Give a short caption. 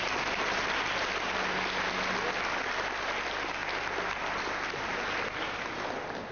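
Audience applauding.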